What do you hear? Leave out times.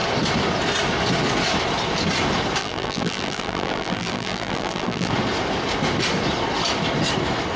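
Steel wheels of a long rake of bogie cement tank wagons clicking over rail joints as a freight train rolls past, in irregular groups of sharp clicks.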